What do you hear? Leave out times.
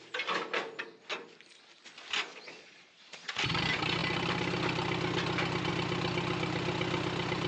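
A few scattered knocks and clicks as the tractor is readied.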